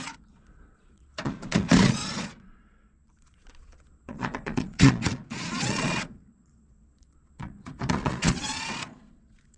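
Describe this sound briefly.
A tool working on fasteners while dismantling an AC unit for scrap.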